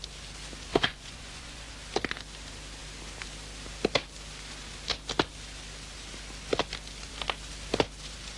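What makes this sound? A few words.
clicks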